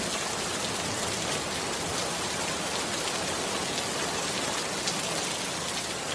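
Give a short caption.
Steady rain falling: an even hiss with scattered sharper drop taps.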